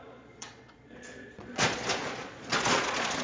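Gift wrapping paper being torn and crumpled: a loud, crackly rustling that starts about halfway through.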